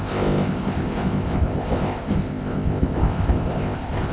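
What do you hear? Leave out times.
Steady running noise heard from inside a moving tram, mostly low down: wheels on the rails and the car's running gear as it travels along the street.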